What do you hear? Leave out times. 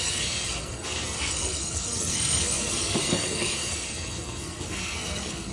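Amtrak Coast Starlight's bilevel Superliner passenger cars rolling slowly past, their steel wheels running on the rails in a steady rumble.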